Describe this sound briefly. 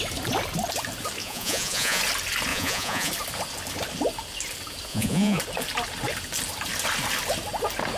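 Clothes being hand-washed in a plastic basin of water, with irregular splashing and sloshing, while water runs from a pipe into an overflowing bucket.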